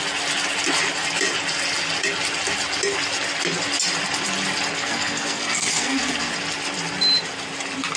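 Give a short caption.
Chicken pieces sizzling in oil in a nonstick pan, with a slotted spatula scraping and clicking against the pan as it stirs, over a steady low hum.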